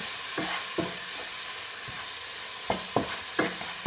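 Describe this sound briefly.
Onion-and-tomato masala with freshly added ground spices sizzling steadily in hot oil in a non-stick wok, while a wooden spatula stirs it and knocks against the pan now and then. The masala is being fried after the spices go in.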